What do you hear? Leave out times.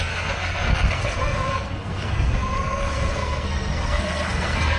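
Background chatter of several people talking outdoors, over a steady low hum.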